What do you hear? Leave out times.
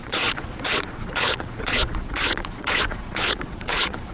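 Socket ratchet wrench tightening the fixing at the centre of a lawnmower drive wheel.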